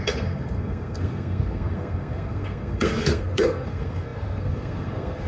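Steady low rumble of airport apron noise, with a few sharp clinks and knocks: one about two-thirds of half a second in and a louder cluster of clattering around three to three and a half seconds in.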